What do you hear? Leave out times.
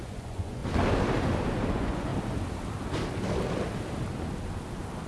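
Thunderstorm.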